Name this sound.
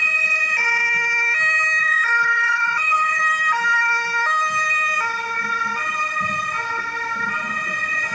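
ambulance siren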